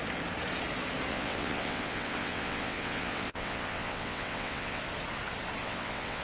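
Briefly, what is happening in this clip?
Steady rushing of running water, even and unbroken, with a faint low hum of traffic under it at times.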